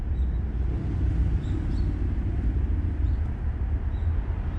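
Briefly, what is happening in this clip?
Steady low outdoor rumble with faint small clicks from a kitten lapping water and chewing kibble and raw meat.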